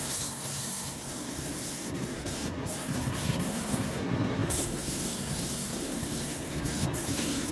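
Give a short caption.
Sandpaper held against a wooden spindle spinning on a lathe: a steady hissing rasp that drops out briefly a few times.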